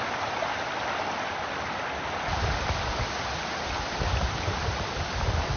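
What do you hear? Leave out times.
Rushing water of a swollen woodland stream in spate, a steady noise.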